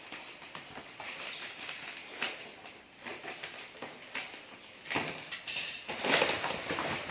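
Clear plastic wrapping crinkling and a cardboard box scraping as a wrapped item is handled and pulled out of the box, with scattered crackles that grow louder and busier from about five seconds in, when the item is lifted out.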